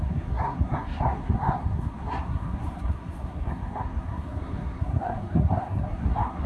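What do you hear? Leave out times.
A dog barking in quick runs of short, high yaps, over a low rumble on the microphone.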